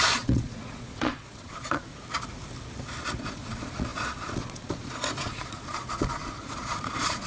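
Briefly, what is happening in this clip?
Hands handling a paper basket, a metal binder clip and baker's twine.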